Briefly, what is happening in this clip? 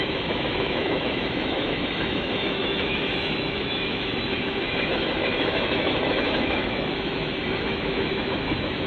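Freight cars of a CSX train rolling past: a steady rumble and clatter of steel wheels on the rails, with a thin steady squeal from the wheels.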